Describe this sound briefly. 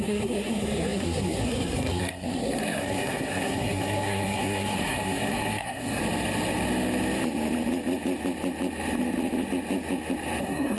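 Midget race car's engine heard on board, running at low speed with its pitch rising and falling with the throttle.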